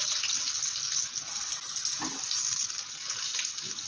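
Batter-coated stuffed green chillies deep-frying in hot oil: a steady sizzle, loudest just after the fritters are turned and easing off over the next few seconds.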